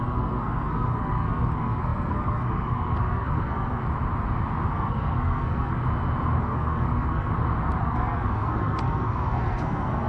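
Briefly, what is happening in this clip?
Steady wind noise buffeting the microphone, over a constant low background hum.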